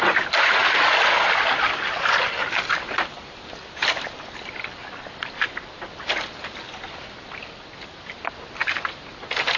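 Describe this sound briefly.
Seawater sloshing against a small outrigger boat.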